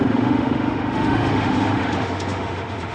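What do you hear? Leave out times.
KTM 500 EXC-F enduro motorcycle's single-cylinder four-stroke engine running on a trail ride. Its note swells and falls back several times, with a few brief dips and some scattered clicks.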